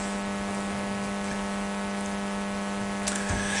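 Steady electrical hum, a single buzzing tone with a long row of evenly spaced overtones, carried on the recording's audio.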